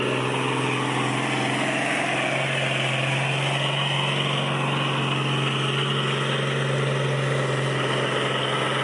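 Turbocharged 12-litre straight-six diesel of a tractor-pull vehicle built from a Renault 340 truck unit, running hard under full load as it drags the weight-transfer sledge down the track. The engine note holds steady, rising slightly about two and a half seconds in.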